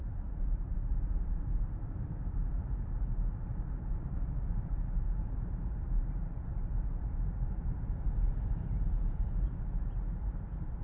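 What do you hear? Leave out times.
Inside a car's cabin.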